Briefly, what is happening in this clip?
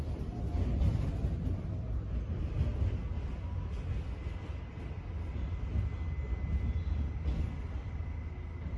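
Running noise inside an R68 subway car in motion: a heavy rumble and rattle from the train on the track.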